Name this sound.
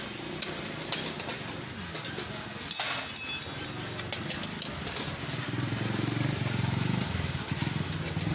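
metal clinks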